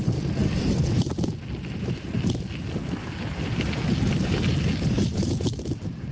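Mountain bike riding along a gravel trail: a steady, uneven rumble of tyres on gravel and wind on the microphone, with a couple of small knocks early in the ride.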